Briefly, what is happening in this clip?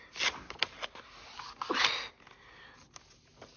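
A sheet of paper rustling and sliding on a hardwood floor as it is lined up and pressed flat to be folded in half, in short scattered bursts.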